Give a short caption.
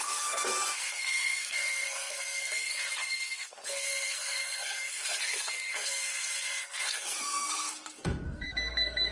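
MPP Solar PIP2424HS inverter's alarm beeping in quick repeating groups of short high beeps: error code 1, the warning of a failed cooling fan.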